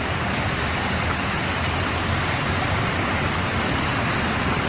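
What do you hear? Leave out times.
Steady rushing of river water churning over rocks, mixed with traffic noise from the road bridge overhead.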